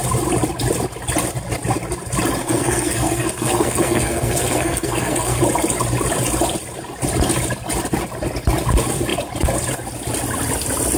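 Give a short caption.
Small backyard pond waterfall splashing steadily over stacked rocks into the pond, picked up through the LG G3 phone's faulty microphone.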